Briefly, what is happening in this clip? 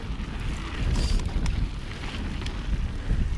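Wind buffeting an action camera's microphone on a mountain bike riding fast down a dirt singletrack, a constant low rumble. A few brief high rattles from the bike come through over bumps.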